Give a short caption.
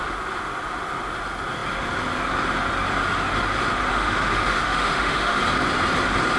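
Motorcycle riding along a road.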